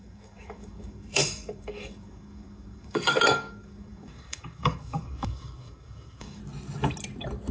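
Watch-cleaning machine being set up: the metal parts basket and lid clink and knock against the glass solution jar, with a sharp click about a second in and a louder glassy clatter about three seconds in, then several lighter knocks. A low steady hum sits underneath.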